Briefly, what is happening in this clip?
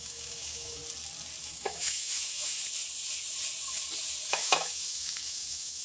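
Sweet corn kernels and bacon lardons sizzling in a hot sauté pan over a gas flame.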